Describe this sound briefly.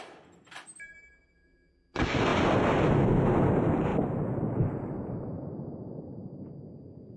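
A black powder shotshell fired from a 19th-century Sauer und Sohn drilling.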